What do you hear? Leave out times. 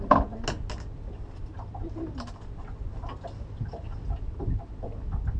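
Scattered knocks and clunks from fishing gear being handled aboard a boat.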